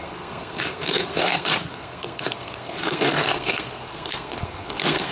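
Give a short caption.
Stanley knife slicing through roofing felt along a spirit level used as a straight edge.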